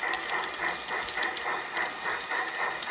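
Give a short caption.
Piko G-scale model steam tank locomotive running.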